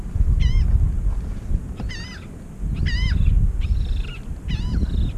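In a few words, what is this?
bird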